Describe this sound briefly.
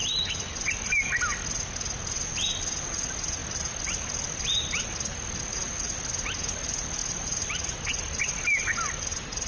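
Nature ambience.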